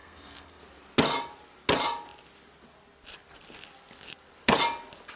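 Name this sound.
kitchen utensils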